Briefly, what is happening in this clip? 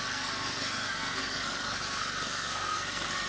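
Large angle grinder cutting steel with an abrasive disc: a steady harsh grinding with a whine that slowly drops in pitch. A petrol generator runs underneath.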